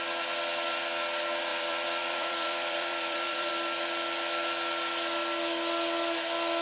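12-volt electric water pump running steadily off a battery charger at 40 amps, its motor hum under the even hiss of water spraying from a cone spray nozzle.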